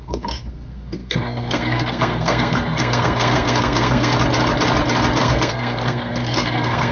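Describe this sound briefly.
Domestic sewing machine stitching through vinyl.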